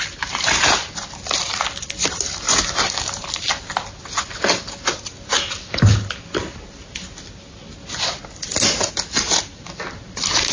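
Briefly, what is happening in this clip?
Slime being squished, stretched and pulled apart by hand, giving irregular sticky crackling and tearing sounds.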